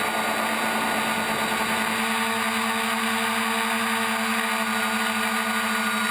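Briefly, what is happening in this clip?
FPV tricopter's electric motors and propellers whirring steadily, heard from the camera on board, with a fixed hum.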